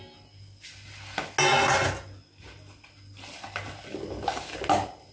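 A stainless steel plate clattering on a kitchen counter: a ring fading away at the start, one loud clatter about one and a half seconds in, then smaller knocks near the end as pieces of masala-coated brinjal are tipped onto it.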